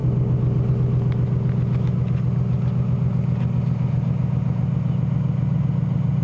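2008 Ford F-150 idling through a full stainless steel Magnaflow dual exhaust with an 11-inch Magnaflow muffler and slash-cut tips behind the rear wheels. The exhaust note is low and steady, with no revving.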